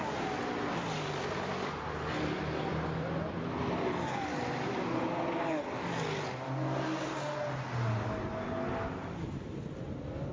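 BMW M5 Touring (E61)'s V10 engine revving hard, its pitch climbing and dropping again and again as the throttle is worked.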